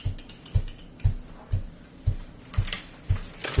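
A steady low thump about twice a second, with scattered light clicks like keyboard typing over it, and paper being handled near the end.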